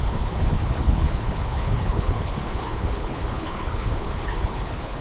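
Steady high-pitched insect chirring, unbroken throughout, over a low background rumble.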